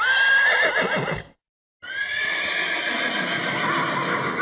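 A horse whinnying twice: a short whinny, then after a brief pause a longer one that slides down in pitch and quavers near its end.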